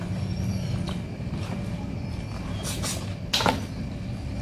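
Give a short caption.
Eating crab in Padang sauce with the fingers: scattered small clicks of crab shell being picked apart, with chewing and sucking mouth sounds.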